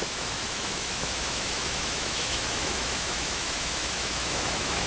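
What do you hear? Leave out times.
Steady background hiss, the recording's room tone, with a faint low hum underneath.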